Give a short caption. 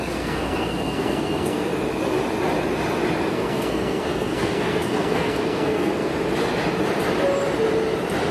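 New York City subway train running past on the express track without stopping.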